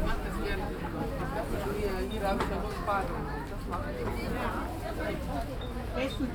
walking from West to East along the stalls, starting at the fountain up to beginning of Oststr, ; fewer stalls, fewer shoppers than other wise, every one waiting patiently in queues, chatting along…
i'm placing this recording here for a bit of audio comparison... even though my stroll in April 2020 is taking place a little closer round the church; during Christmas season the green market shifts because of the Christmas Market being set up round the church.